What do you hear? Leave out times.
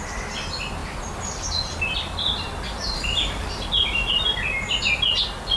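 Birds twittering in rapid runs of short high chirps, in three spells.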